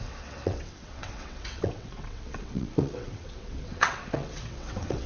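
Long wooden spoon stirring a thick, simmering ogbono-and-okra soup in a stainless steel pot: short wet strokes about twice a second, with one sharper click about three and a half seconds in.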